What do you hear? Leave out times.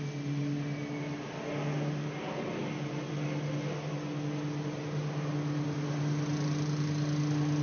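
Honda 270 cc single-cylinder engine running at a steady speed, with a few slight dips in level.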